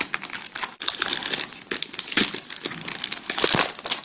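Clear plastic protective wrap being peeled and crinkled off the back of a Kindle Fire HD tablet: irregular crackling, with one louder crackle a little under four seconds in.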